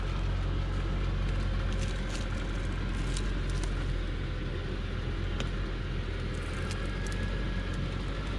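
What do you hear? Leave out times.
Engine of a loaded old Thaco Forland truck running at low revs as it crawls down a steep dirt slope, a steady low drone.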